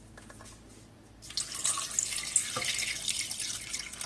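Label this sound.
spatula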